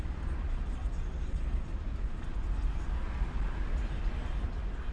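Car driving on the road: a loud, steady low rumble of engine, road and wind noise.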